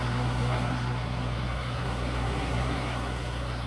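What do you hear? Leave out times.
Honda GX-series engine of a Simpson PS4240 gas pressure washer running steadily.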